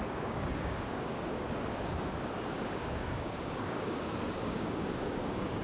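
Surf of small wind-driven waves breaking steadily on a sandy shore, with wind noise on the microphone.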